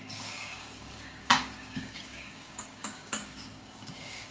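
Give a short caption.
Wooden rolling pin knocking and clattering on a bamboo cutting board while dough is rolled out: a dozen or so irregular sharp knocks.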